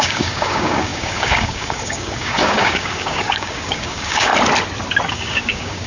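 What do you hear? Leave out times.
Muddy water sloshing and splashing in irregular bursts as hands scoop and pull mud and weeds in a shallow ditch.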